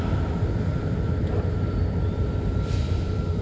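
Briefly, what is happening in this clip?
Diesel heavy equipment running steadily with a low rumble.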